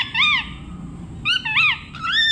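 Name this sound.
cockatiel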